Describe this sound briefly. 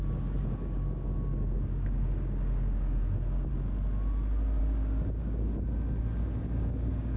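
Wind noise buffeting the microphone of a car-mounted GoPro Hero 5 while the car drives, a loud steady rumble with road noise beneath.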